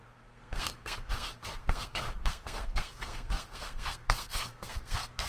Sound effects > Human sounds and actions
Sneakers scuffing across floor. Used my own sneakers
dragging, shoes, shuffling